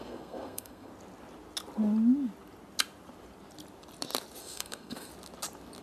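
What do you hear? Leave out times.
Close-up eating sounds of a spicy Thai seafood salad with raw shrimp and blue crab: biting and chewing, with many sharp clicks and short crunches scattered irregularly throughout.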